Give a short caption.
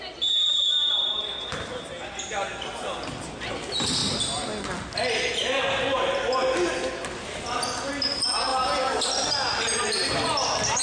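Basketball game sounds echoing in a gym: the ball bouncing on the hardwood, sneakers squeaking, and players and spectators calling out.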